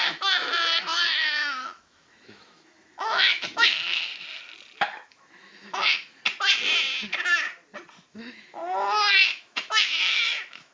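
Baby laughing in four long bouts of high, wavering laughter with short pauses between them.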